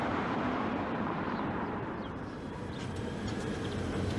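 Steady rumble of car traffic, easing off a little in the middle and swelling again near the end.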